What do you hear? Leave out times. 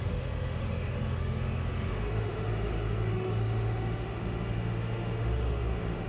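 2012 JCB 535-125 telehandler's diesel engine running steadily under hydraulic load, with a high whine from the hydraulics as the telescopic boom is raised and extended.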